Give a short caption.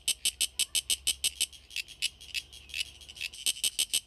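Sulphogaeana cicada calling.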